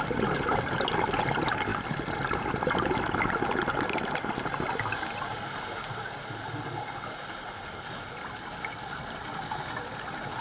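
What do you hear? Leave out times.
Scuba diver's exhaled bubbles from the regulator gurgling and rushing, heard underwater, in two long loud spells with quieter stretches between.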